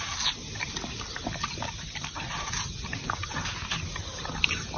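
Belgian Malinois licking and slurping at a wedge of watermelon: faint, irregular wet smacks and clicks of tongue and mouth on the juicy flesh.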